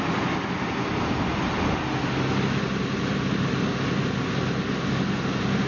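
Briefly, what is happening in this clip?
Fire engine running steadily at the scene, pumping water to the hose lines: a constant low engine drone under a broad hiss.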